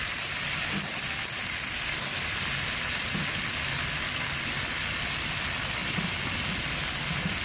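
Diced beef brisket frying in olive oil in a pot: a steady sizzle.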